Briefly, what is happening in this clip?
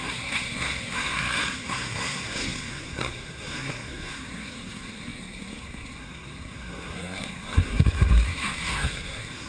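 Enduro dirt bike engines running, heard from a camera mounted on a moving bike.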